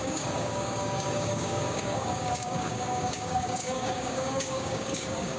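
Metal spatula and slotted ladle scraping and clicking against a large steel tawa while chicken liver is stirred in hot, sizzling gravy. A dense, steady noise and a faint steady hum run underneath.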